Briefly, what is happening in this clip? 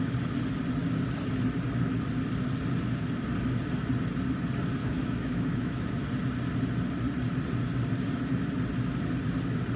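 Kitchen range hood exhaust fan running with a steady hum, over a lidded wok frying on a gas burner.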